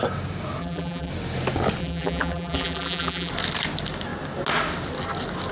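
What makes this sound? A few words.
plastic bag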